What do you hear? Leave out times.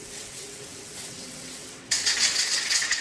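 Aerosol spray-paint cans hissing in bursts.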